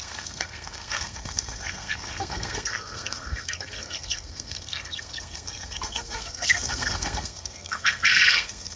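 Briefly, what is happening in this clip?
Pigeons, chickens and a duck feeding together on scattered grain: wing flapping, hen clucking and many small ticks of pecking, with a few louder bursts of flapping wings.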